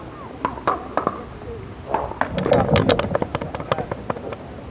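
Sharp clicks typical of pickleball paddles hitting the plastic ball, a few spaced hits at first, then a quick dense run of clicks and knocks lasting about two seconds.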